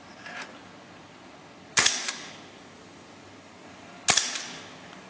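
Inokatsu M5 gas blowback airsoft rifle on green gas firing two single shots about two seconds apart, each a sharp crack followed by a quick fainter click.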